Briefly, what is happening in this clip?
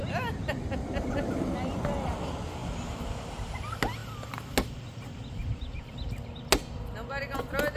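A large rubber ball slapping on asphalt.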